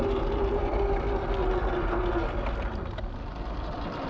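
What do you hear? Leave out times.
The electric motor and gearbox of a 1/10-scale Boom Racing BRX02 RC crawler whining as it drives through mud and water.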